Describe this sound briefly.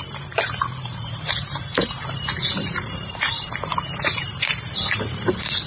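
Steady high-pitched insect chorus, with scattered wet chewing and lip-smacking clicks of a man eating a soft stuffed bread roll.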